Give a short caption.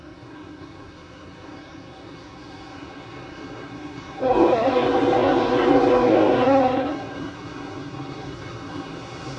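Norfolk Southern diesel freight locomotive approaching, its engine and the rolling train rumbling steadily louder.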